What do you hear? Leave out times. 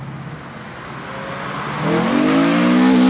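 Cars accelerating past on a wet road, one after another. First a Chevrolet Camaro pulls away, its engine note falling as it moves off.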